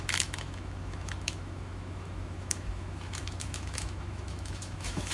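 Small plastic bags of diamond painting drills rustling and clicking as they are handled and set down, mostly in the first half-second, then a few faint isolated clicks.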